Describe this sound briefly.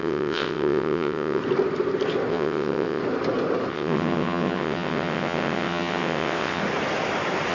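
Boat engine running with a steady, pulsing hum.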